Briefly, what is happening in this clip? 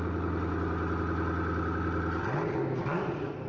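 Koenigsegg supercar's V8 engine, fired up a moment before, idling steadily in an underground car park.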